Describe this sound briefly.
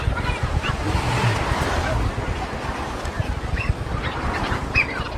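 Outdoor ambience beside a seafront road: traffic going by with a steady low rumble, and scattered faint sounds that may be people's voices or bird calls in the distance.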